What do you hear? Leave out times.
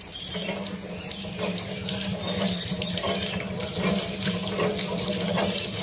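Water running and splashing, as in washing under a flow of water, with many small irregular splashes over a steady rush.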